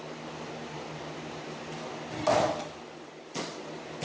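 A mini basketball shot at a small wall-mounted hoop: the ball hits the backboard and rim with one loud knock and a brief ring about two and a half seconds in, then two lighter knocks follow. A steady low hum runs underneath.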